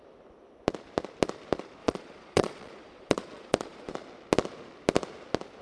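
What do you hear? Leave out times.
Fireworks bursting in a rapid barrage.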